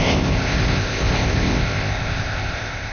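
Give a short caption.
Electric passenger train passing beneath the bridge.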